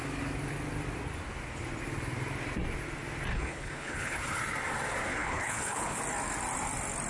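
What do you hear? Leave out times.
Steady town-street traffic noise from vehicles.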